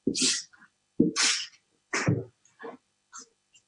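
Felt-tip marker drawn across a paper drawing pad in about five short strokes, each under half a second, the first three louder than the last two.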